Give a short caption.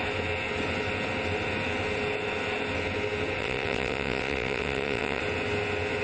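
Honda CBR1000RR's inline-four engine at high revs, running flat out near top speed in top gear: a steady, loud engine note whose pitch creeps slightly upward, over heavy wind rush on the bike-mounted microphone.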